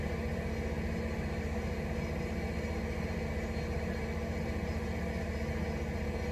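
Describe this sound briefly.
A steady mechanical hum made of several constant tones, unchanging throughout.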